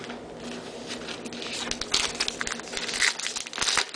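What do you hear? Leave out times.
A baseball-card pack's wrapper crinkling and tearing as it is ripped open by hand.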